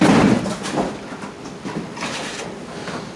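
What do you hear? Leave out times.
Irregular knocks and clicks of hands and tools working wires into a metal electrical outlet box.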